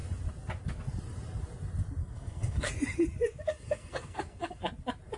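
Two men laughing in quick short bursts starting about three seconds in, over a steady low rumble.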